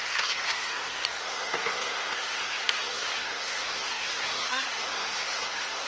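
Honeybees buzzing steadily around an opened hive that has just been smoked, with a few light clicks and one brief louder noise right at the start.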